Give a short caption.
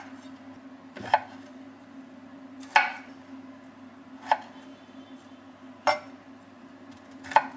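A knife chopping on a cutting board: a quick run of about six cuts.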